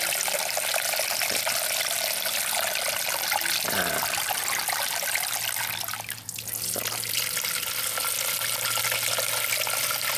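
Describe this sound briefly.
Water showering from a plastic sprinkler rose onto wet soil and into two plant pots as they fill, a steady splashing patter.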